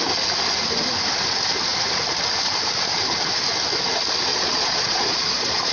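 Many fish crowded in a seine net thrashing at the water's surface, making a steady churning splash full of small slaps and crackles.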